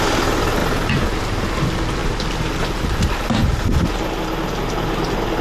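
Heavy rain falling on a wet street, with the Isuzu N75.150 bin truck's diesel engine idling under it. A few short knocks come about a second in and twice more past the halfway point.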